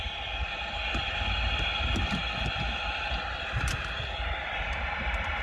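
A few light clicks of a stock antenna being fitted to a handheld CB walkie-talkie, over a steady hiss and low rumble.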